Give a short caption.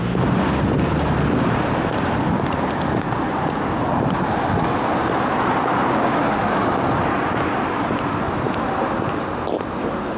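Street traffic at a city intersection: cars passing in a steady wash of road noise.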